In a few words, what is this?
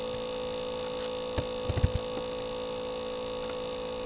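mouse clicks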